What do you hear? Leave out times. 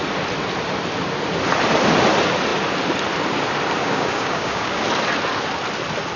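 Seawater rushing and washing across a flooded harbour-front road and over the quay edge in a storm tide, a steady hiss of moving water. It opens with a brief gust of wind buffeting the microphone.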